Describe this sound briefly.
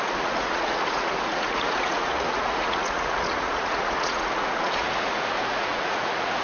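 River rapids rushing: a steady wash of fast-flowing water over rocks.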